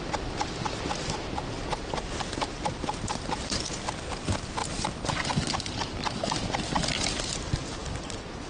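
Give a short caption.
Footsteps walking over dry pine forest floor, needles and twigs crackling and snapping underfoot in an irregular run of sharp clicks.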